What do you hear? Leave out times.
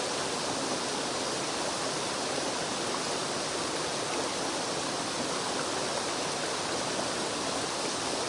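Mountain creek running over a small rocky cascade: a steady, unbroken rush of water.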